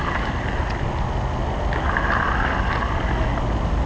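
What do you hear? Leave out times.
Water lapping against a kayak hull.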